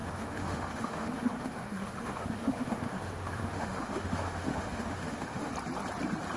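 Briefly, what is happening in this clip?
Small, shallow stream running steadily, its water splashing down a short cascade over stones into a pool.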